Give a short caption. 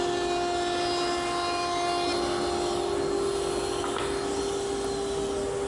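Table-mounted router spinning a 1-inch core box bit and cutting a shallow cove in a dense cocobolo board: a steady high motor whine with the hiss of the cut.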